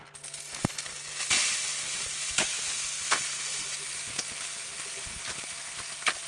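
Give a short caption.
Sous-vide venison steaks sizzling as they are laid into a hot stainless steel pan to sear.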